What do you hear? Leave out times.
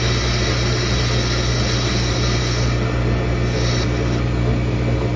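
1941 South Bend lathe running steadily.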